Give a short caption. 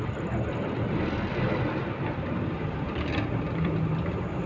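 Engine and road noise inside a moving bus: a steady rumble with a low hum that rises and falls in pitch as the bus changes speed.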